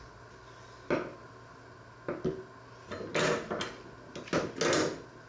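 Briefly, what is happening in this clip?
Kitchen utensils being handled on a wooden counter and cutting board: a string of irregular knocks, clatters and short scrapes as a knife and carving fork are picked up and set against the wood.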